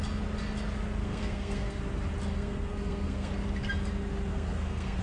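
Sailboat's inboard engine running steadily while motoring, a low drone mixed with wind and water noise.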